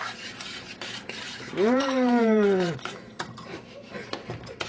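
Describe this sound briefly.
Macaroni and cheese being stirred in a pot: a dense, irregular run of clicks and scrapes of a utensil against the pot.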